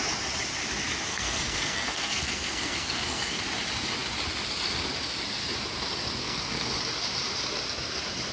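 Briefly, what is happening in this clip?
Svartifoss waterfall: a steady rush of falling water splashing into its pool.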